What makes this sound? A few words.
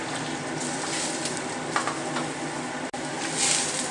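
wok frying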